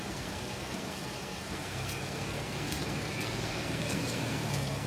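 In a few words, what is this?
engine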